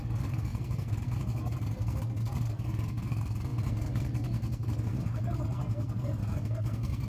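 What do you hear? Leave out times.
Drag race car's engine running loud and steady without revving, with crowd voices over it.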